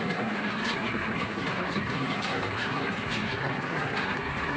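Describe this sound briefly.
Tractor engine running a Redlands straw baler through its PTO shaft, the baler's pickup turning over straw.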